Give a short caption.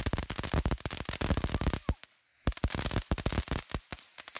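Ground fountain firework going off with dense, rapid crackling: many sharp cracks in quick succession.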